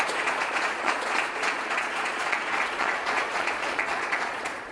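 Audience applauding, dense steady clapping that tails off near the end.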